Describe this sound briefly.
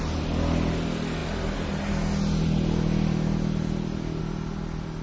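A motor vehicle's engine passing by.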